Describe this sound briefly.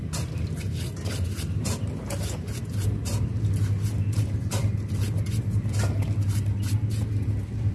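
A brush scrubbing a greasy CV joint in a metal basin of diesel: many short scratchy strokes and clicks with wet splashing, over a steady low hum.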